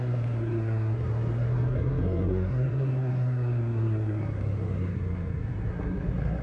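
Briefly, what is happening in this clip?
1999 Suzuki SV650S's 645 cc V-twin engine heard from the rider's seat, revving up and dropping back again and again as the bike accelerates, changes gear and slows for a string of bends.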